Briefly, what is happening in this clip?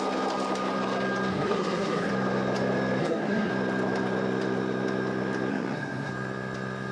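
Greenworks Pro 80V two-stage electric snow blower running and throwing snow, its electric motor giving a steady whine.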